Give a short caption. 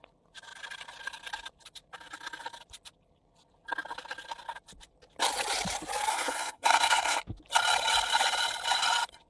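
Rusty steel flashlight part being scrubbed and rinsed with water after electrolytic rust removal.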